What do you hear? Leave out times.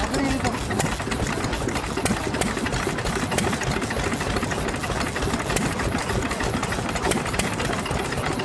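Old Yanmar single-cylinder diesel stationary engine with a spoked flywheel, running steadily.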